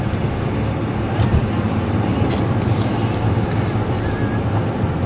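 Steady road and engine noise inside a moving car's cabin: a low drone with tyre hiss, and a brief rise in hiss about two and a half seconds in.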